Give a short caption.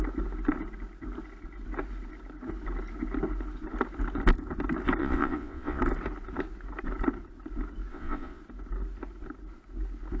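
Muffled rumbling with frequent sharp knocks and rattles from an action camera jolted in its waterproof housing, carried on a mountain bike over a rough, rocky trail.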